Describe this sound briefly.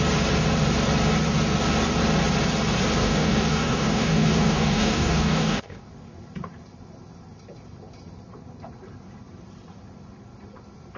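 Fishing boat's engine running at speed, steady.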